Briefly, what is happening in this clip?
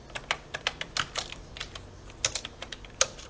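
Typing on a computer keyboard.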